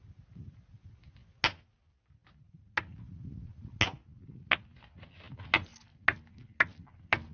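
Tide Pods laundry detergent pods bursting one after another under a slowly rolling car tyre: a series of sharp pops, about eight, coming faster toward the end, over a low rumble.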